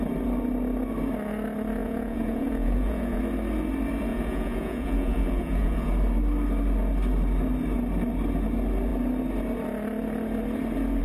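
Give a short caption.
A race truck's engine heard from inside its cab under racing load.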